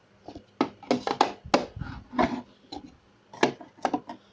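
Novelty mugs and their removable inner cups being handled and set on a wooden table: a run of sharp clicks and knocks, with an inner cup pushed back into its mug.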